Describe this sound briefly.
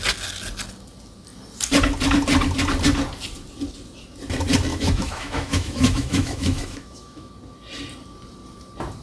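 Metal watermelon slicer and scoop scraping and cutting through the flesh of a watermelon in a run of strokes, hollowing out the melon.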